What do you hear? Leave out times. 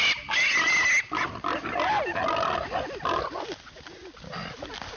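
Pot-bellied piglet squealing in distress as it is caught by a hind leg and bagged.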